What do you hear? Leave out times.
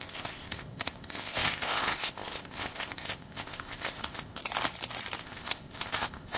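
Foil wrapper of a Panini Diamond Kings baseball card pack being torn open and crinkled by hand.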